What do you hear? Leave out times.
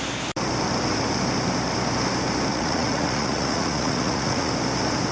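Sightseeing boat's engine running steadily under the rush of its churning wake and wind.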